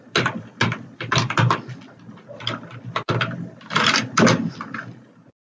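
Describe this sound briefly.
Computer keyboard typing: keys clicking in quick runs, with short pauses between the runs.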